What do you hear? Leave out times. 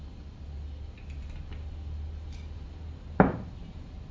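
A metal spoon clinking and scraping against a stainless-steel mixing bowl, in quick irregular strokes, as chopped garlic and chili are stirred together with sauce. It opens with sauce poured in from a bottle, a short glug falling in pitch.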